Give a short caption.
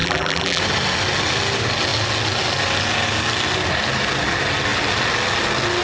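Several demolition derby cars' engines running together as one steady din, with revs rising and falling now and then.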